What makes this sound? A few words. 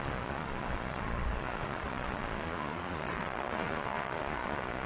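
jet engine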